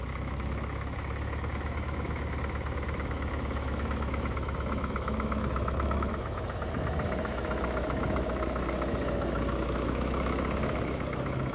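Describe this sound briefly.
Diesel tractor engines running. First a red Belarus tractor's engine runs steadily as it drives along.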